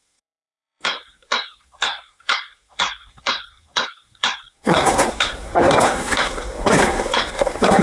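Eight short, evenly spaced ticks, about two a second, like a clock ticking. About halfway through, footsteps begin crunching on loose gravel.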